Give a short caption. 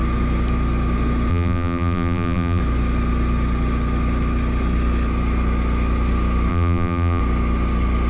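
Steady mechanical hum like a motor or engine running at idle, with a steady whine above it and no change in speed.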